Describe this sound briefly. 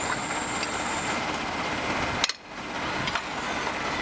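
Truck-mounted core drilling rig running steadily and loudly, with a few sharp metallic clanks from the rig and drill rods.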